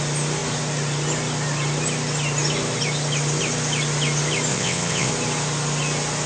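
A bird singing a run of quick, down-slurred notes, about four a second, for a few seconds in the middle, with faint high chirps around it. Under it runs a steady low hum.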